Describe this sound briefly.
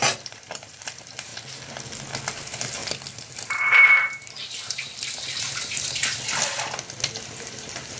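Egg omelet frying in hot oil in a pan on a gas burner: steady sizzling and crackling, with a metal spatula scraping and lifting at the pan.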